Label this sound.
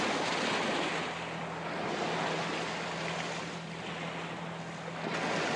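sea waves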